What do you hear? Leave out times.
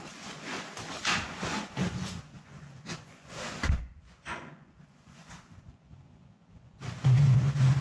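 Footsteps climbing a steel spiral staircase with diamond-plate treads: a run of irregular thuds and clanks.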